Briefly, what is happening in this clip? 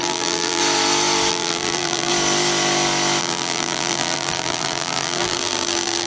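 DeWalt 20V XR cordless jigsaw running and cutting through a painted wooden board. The blade strokes up and down as it saws.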